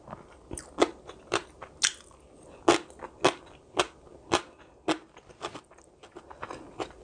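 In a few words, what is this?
chewing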